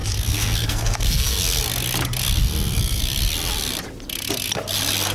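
BMX bike riding a concrete skatepark bowl: the tyres rumbling as they roll on the concrete, with a few sharp knocks as the wheels land and strike the surface.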